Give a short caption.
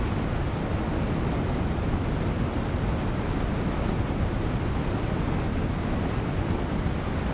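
Steady rushing of the James River's whitewater rapids.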